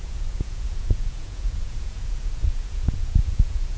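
Handling noise on a handheld camera's microphone: a low rumble with irregular dull thumps, several close together about three seconds in.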